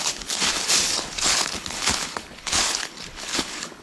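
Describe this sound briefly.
Footsteps crunching through dry fallen leaves on a forest floor at a steady walking pace.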